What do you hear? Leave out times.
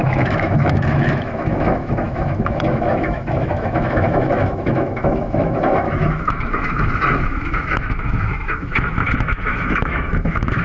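Underwater, faint crackling with scattered ticks around a crab trap on the seabed.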